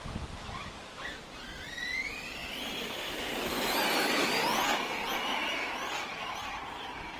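Electric motor and drivetrain of an Absima Torch Gen 2.0 RC car whining as the car accelerates; the whine rises in pitch for a few seconds, peaks, then falls away. Wind buffets the microphone.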